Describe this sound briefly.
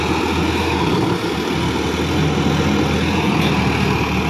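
Sonalika DI-50 RX tractor's diesel engine running steadily as it pulls a rear-mounted rotary tiller through flooded paddy mud.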